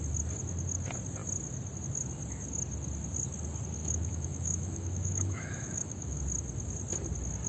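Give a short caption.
Crickets chirring in one unbroken high-pitched drone.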